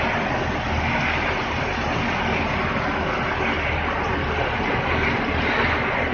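Continuous snack fryer line running: a steady machine noise with a low hum and a hiss, without breaks.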